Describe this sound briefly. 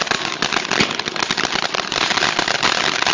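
Ground firework fountain spraying sparks with a dense, rapid crackle.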